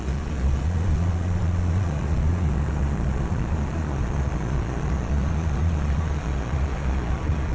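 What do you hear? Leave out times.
Pickup truck driving, heard from inside the cab: a steady engine hum under road and tyre noise.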